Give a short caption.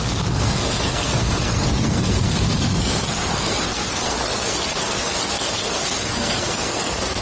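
Heavy rain pouring steadily onto wet patio tiles and garden foliage.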